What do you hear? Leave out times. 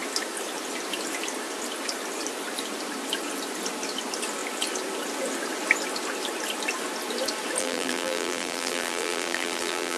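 Water trickling and pouring, with scattered sharp drips.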